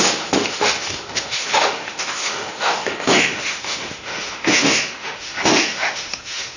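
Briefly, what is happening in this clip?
Boxing gloves landing punches on a padded protective body-armor suit, an irregular run of sharp smacks and thuds in quick flurries, mixed with short hissing breaths.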